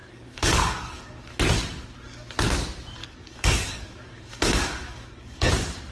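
Boxing-gloved hooks landing on a hanging heavy bag: seven loud, evenly spaced thuds, about one a second, each with a short ringing tail.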